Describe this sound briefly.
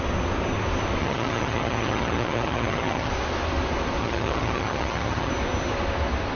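Steady machine-shop background noise: a low rumble and hum of running machinery, with a faint high tone that comes and goes and a few light clicks.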